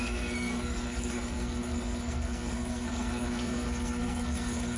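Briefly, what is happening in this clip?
Water trickling and splashing into an aquarium sump, over a steady low hum from the pumps.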